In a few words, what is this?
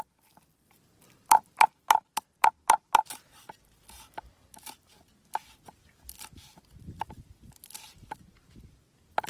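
cleaver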